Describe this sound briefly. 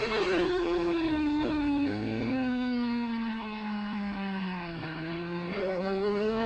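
Racing superbike engine heard close up from a camera mounted on the bike, running hard at track speed: its pitch climbs under acceleration and falls away under braking, several times over.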